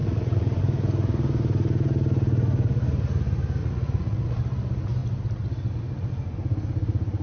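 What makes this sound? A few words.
engine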